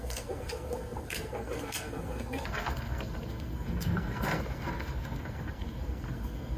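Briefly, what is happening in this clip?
Kitchen prep sounds: water running and splashing at a sink and a live-shellfish tank, with scattered sharp clicks and knocks as horned turban shells are handled in a plastic basket, over a steady low hum.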